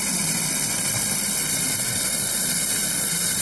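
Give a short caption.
A steady hiss.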